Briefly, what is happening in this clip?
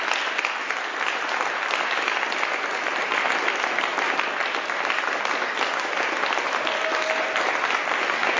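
Audience applauding: dense, steady clapping from many hands that holds at an even level throughout.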